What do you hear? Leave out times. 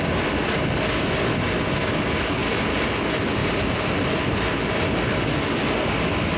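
Brazing torch burning steadily with a dense rushing noise as it heats copper refrigerant line joints at an AC condensing unit's service valves for brazing.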